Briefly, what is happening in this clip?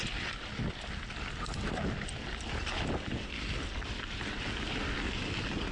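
Mountain bike riding fast down a rocky, rooty dirt trail: wind buffets the microphone in a steady low rumble, with constant rattling and clacking from the bike as it runs over rocks and roots.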